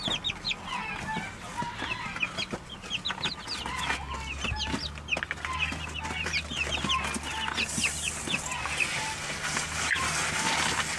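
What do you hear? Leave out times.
A flock of chickens clucking and cackling.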